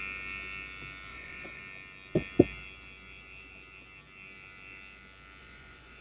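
Electric toothbrush buzzing while brushing teeth: a steady high-pitched buzz that gradually grows fainter, with two short knocks about two seconds in.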